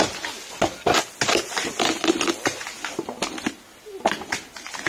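Cork oak bark cracking and tearing as it is pried off the trunk with cork axes: a rapid run of sharp cracks, snaps and taps that thins out about three and a half seconds in.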